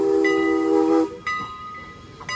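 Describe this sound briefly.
Steam whistle of Strasburg Rail Road 2-6-0 locomotive No. 89 sounding the grade-crossing signal, long, long, short, long.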